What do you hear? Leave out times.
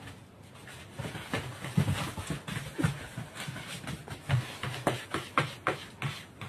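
Cats' paws scrabbling and skidding through granulated sugar spilled over a wooden floor.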